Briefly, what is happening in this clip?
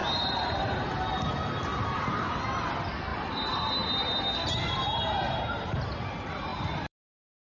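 Indoor volleyball play: the ball being struck and bouncing, short sneaker squeaks on the court, and spectators talking and calling out in a large, reverberant hall.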